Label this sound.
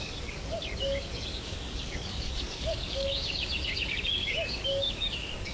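birds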